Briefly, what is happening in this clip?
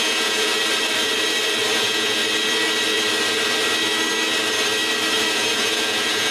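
Personal blender with its bottle on the motor base, running loud and steady as it blends pineapple chunks, pineapple juice and milk.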